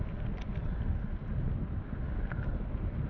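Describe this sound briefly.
Steady wind buffeting the microphone over a low rumble, with a few faint clicks.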